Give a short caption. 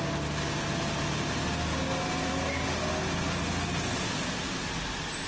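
Iveco Tector 6 diesel engine and Allison six-speed automatic gearbox of a Heuliez GX 127 city bus, heard from inside the passenger cabin while the bus is driving.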